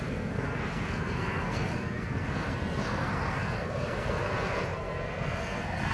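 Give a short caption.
A steady, loud mechanical drone like an engine running, its tone slowly sweeping up and down.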